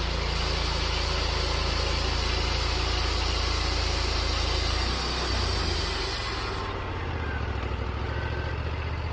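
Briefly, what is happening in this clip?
Wood-Mizer portable band sawmill running, its engine steady under load while the band blade cuts through a log with a hiss of sawing.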